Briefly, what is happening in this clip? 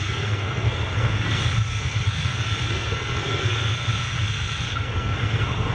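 Steady wind roar on the camera microphone during wingsuit flight.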